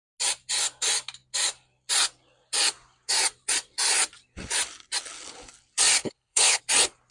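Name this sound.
spray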